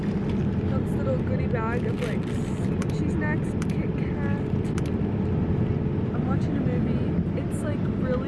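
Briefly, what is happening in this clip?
Steady roar of an airliner cabin in flight, the even rush of air and engines heard from a seat, with faint voices over it.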